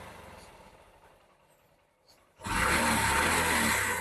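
Honda SP 125 single-cylinder motorcycle engine revved with the throttle: the previous rev dies away in the first second, and after a gap another rev swells and falls off about three seconds in. The bike is running after its starting problem, which was put down to water mixed into the fuel.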